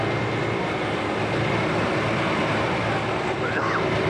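Diesel engine of a Case IH hot farm pulling tractor running steadily at the end of its pull.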